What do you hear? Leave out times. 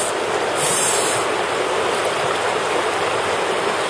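Steady rushing of river current.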